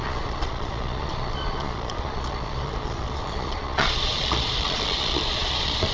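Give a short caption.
Diesel engine of an Alexander Dennis Enviro500 MMC double-decker bus (Cummins L9 six-cylinder) idling at a stop, heard from the upper deck.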